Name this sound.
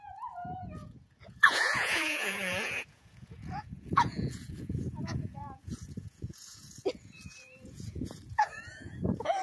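child voice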